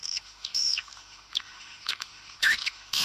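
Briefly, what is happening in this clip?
Swiftlets twittering and chirping in a dense, rapid chorus with sharp clicks, the kind of swiftlet call recording played to lure swiftlets into nesting houses.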